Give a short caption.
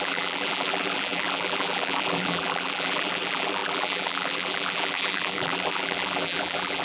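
Steady hiss of falling water spattering on wet grass and ground.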